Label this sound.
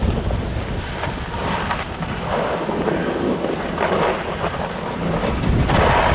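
skis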